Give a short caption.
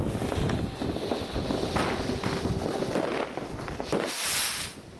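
New Year's Eve fireworks: rockets and firecrackers going off in a continuous crackle of bangs.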